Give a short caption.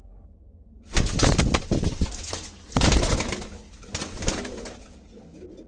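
Domestic pigeons on a perch.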